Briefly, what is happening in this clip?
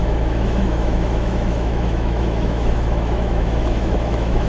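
A car driving at highway speed, heard from inside the cabin: a steady low engine hum under tyre and wind noise.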